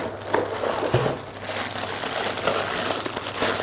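Plastic bag wrapping crinkling and rustling as hands handle a packaged power supply and lift it out of a cardboard box.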